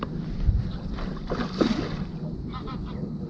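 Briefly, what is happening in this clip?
Wind buffeting the microphone as a steady low rumble.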